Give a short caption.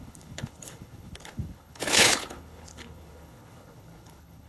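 Tegu biting and crunching raw chicken: three short wet crunches.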